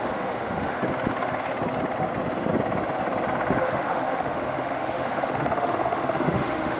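Westland Sea King search-and-rescue helicopter hovering low over the sea: steady rotor and turbine noise that holds at one level.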